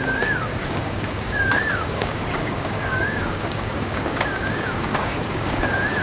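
A bird calling outdoors: a single short whistled note, rising then falling, repeated five times at steady intervals of about a second and a half, over faint background noise with a few scattered ticks.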